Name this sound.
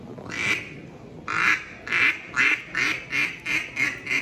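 duck call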